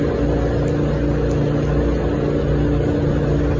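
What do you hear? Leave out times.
A steady, low machine hum of several constant pitches runs throughout. Above it, faint crisp ticks come irregularly: a cat crunching dry kibble.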